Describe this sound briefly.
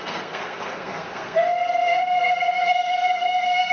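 Narrow-gauge steam locomotive working a train, its exhaust beats coming steadily.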